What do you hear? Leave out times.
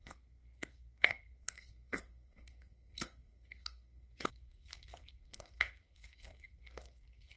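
Clear slime with jelly cubes being poked, pressed and kneaded by hand.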